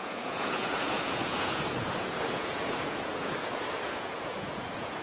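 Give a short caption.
Sea waves washing in.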